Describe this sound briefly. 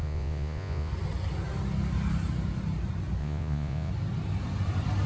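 Kubota L1-33 tractor's diesel engine idling steadily.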